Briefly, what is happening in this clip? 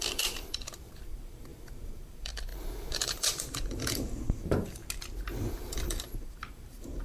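Small plastic meter parts and screws being handled and fitted together by hand: scattered light clicks and taps of plastic.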